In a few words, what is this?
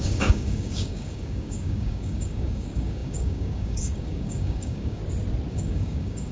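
bird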